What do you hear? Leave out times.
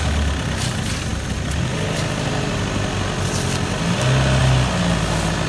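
Off-road vehicle engine running with a low, steady drone.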